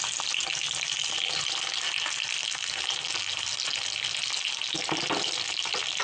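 Minced-meat kebabs shallow-frying in hot oil in a kadhai on a low flame, a steady crackling sizzle, broken by a few sharp knocks of the metal spatula against the pan.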